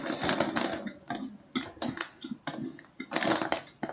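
Metallized plastic snack bag of cheese puffs crinkling and rustling as it is handled and pulled wide open, in irregular bursts, loudest at the start and again near the end.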